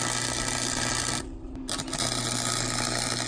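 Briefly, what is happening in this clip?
MIG welder arc laying a bead on 1-inch square steel tube.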